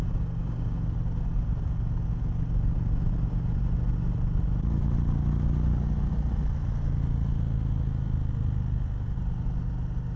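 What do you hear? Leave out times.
2019 Indian Chieftain Dark Horse's V-twin engine running steadily under way at road speed.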